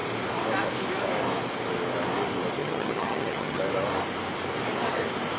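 Steady rushing hiss of a ski ergometer's fan flywheel as cable handles are pulled, with faint voices underneath.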